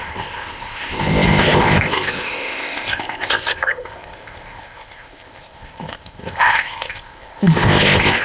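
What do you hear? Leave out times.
Diver's exhaled breath bubbling underwater.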